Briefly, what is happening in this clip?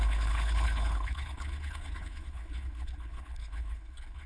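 A 4x4 driving over dirt trails, heard through heavy wind rumble on a side-mounted action camera.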